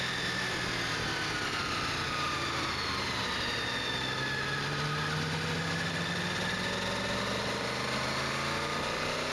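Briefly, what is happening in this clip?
1998 Honda VFR800's V4 engine under way, its revs rising and falling again and again as the bike accelerates and eases off through the bends, over a steady rush of wind.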